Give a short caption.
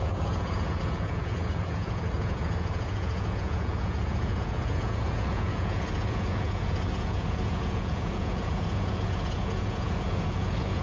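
Vintage farm tractor engines running steadily at road speed, heard from on board.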